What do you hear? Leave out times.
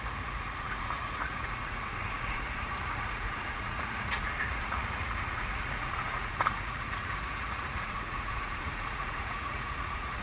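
Honda CB500X motorcycle's parallel-twin engine running steadily while riding a gravel road.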